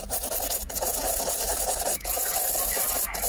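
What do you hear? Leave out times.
Toothbrush bristles scrubbing soapy water over a plastic computer keyboard and into its empty key wells: a steady scratching rub that is briefly interrupted a few times.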